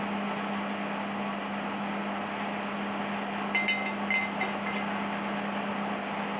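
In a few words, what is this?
bolts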